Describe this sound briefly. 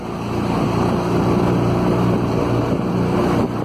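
Motorboat engine running steadily with a low hum, over the rush and splash of water against the moving hull.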